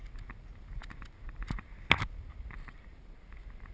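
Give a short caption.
Dry tall grass and reeds rustling and swishing against a person and their airsoft rifle as they push through.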